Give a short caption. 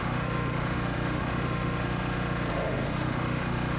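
An engine running steadily at a constant speed throughout.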